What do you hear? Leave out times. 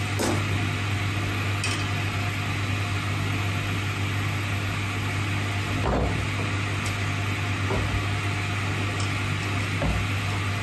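Steady low electric hum with an even hiss over it, broken by a handful of separate knocks and clicks.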